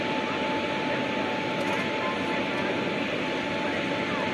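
WAG-7 electric locomotive standing coupled, its auxiliary machinery running as a steady drone with a constant high whine.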